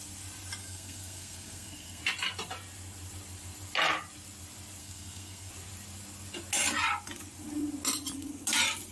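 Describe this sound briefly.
Batter-coated bread slices sizzling as they shallow-fry in oil in a non-stick pan, with scattered clicks and scrapes of a metal spatula and a low steady hum.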